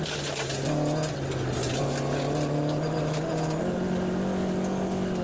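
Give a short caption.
Rally car engine driven hard on a gravel stage, its pitch climbing through the gears and dropping sharply on lifts and downshifts several times. A few brief bursts of loud hiss break in over it.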